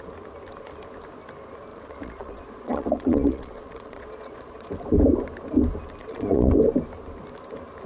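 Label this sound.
water lapping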